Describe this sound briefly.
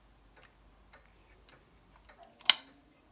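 A metal lamp being handled: a run of light clicks and ticks, with a few sharper knocks.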